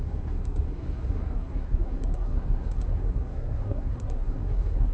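A few sharp clicks from a computer keyboard and mouse, several in quick pairs, over a steady low hum.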